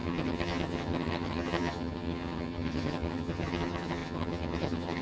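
Mountain bike rolling fast down a rocky dirt trail: a steady rush of wind over the microphone, with tyre noise and many small clicks and rattles from the bike over the rocks.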